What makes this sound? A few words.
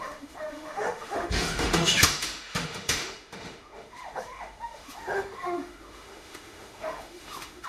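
puppy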